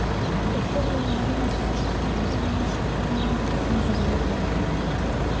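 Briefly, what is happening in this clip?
Car engine idling with a low, steady hum, with a few faint short chirps above it.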